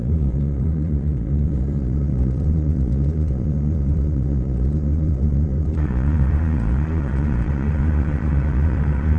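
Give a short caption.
Jet airliner cabin noise at a window seat over the wing while the plane rolls on the ground: a loud, steady low rumble of engines and wheels.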